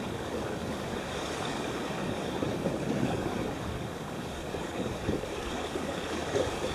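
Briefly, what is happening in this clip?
Sea washing against a rocky shore, a steady rushing noise with wind buffeting the microphone and a few soft low bumps.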